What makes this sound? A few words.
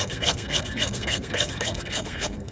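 ferro rod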